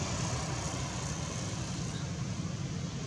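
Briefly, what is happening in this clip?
Steady low rumble of outdoor background noise.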